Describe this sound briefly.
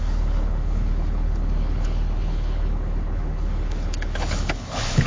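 Land Rover Discovery SDV6's V6 diesel engine idling steadily, heard from inside the cabin.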